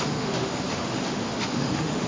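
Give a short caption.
Dusk ambience: a steady high drone of insects over a low hum like distant traffic.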